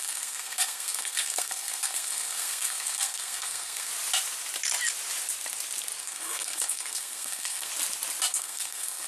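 Rain pattering steadily on leaves, a fine hiss with scattered sharp drops landing, the loudest about half a second in, twice around the middle and once late on.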